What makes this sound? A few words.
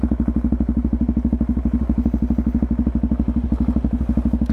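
motorcycle engine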